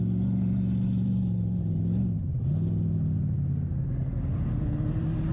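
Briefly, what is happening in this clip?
Polaris Sportsman XP 1000 ATV engine running under load, its pitch rising and falling as the throttle is opened and closed.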